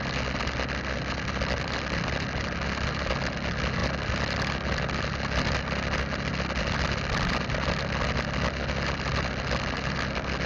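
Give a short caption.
A vehicle's engine running steadily while driving, with tyre and wind noise, picked up by a dashcam.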